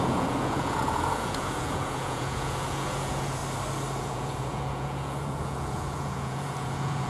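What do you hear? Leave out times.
Case IH Quadtrac 620's six-cylinder diesel engine running steadily under load with a steady low hum, as the tracked tractor pulls a Horsch Tiger disc cultivator through the stubble.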